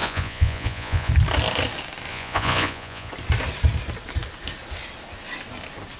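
Dancers' bare feet thudding and brushing on a studio floor in an irregular pattern, with a little room echo.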